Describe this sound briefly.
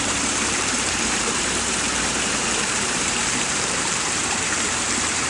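Small creek trickling over rocks: a steady, even sound of flowing water.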